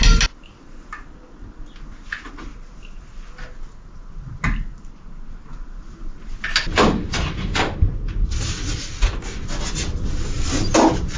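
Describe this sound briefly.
Rigid foam insulation board being cut with a utility knife, handled and pressed down onto the floor.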